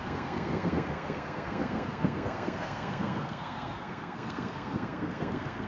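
A freight train passing with a GE ET44AH diesel locomotive: a steady low rumble of engine and wheels on rail, with irregular knocks running through it.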